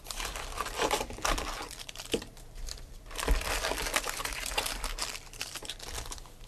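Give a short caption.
Foil trading-card packs crinkling and rustling as hands pick up and shuffle them.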